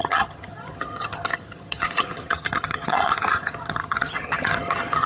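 Irregular light clicks and taps of a plastic light-fitting cover being handled and pushed back over the wires. There is a sharp click at the start and a busier run of clicking in the middle.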